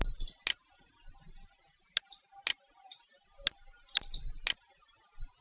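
Computer mouse button clicking about seven times at uneven intervals while a file is picked in an Open dialog. There is a low rumble under some of the clicks.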